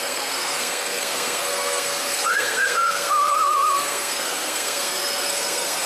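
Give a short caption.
Male eclectus parrot whistling in short warbling phrases over the steady whine of an appliance motor.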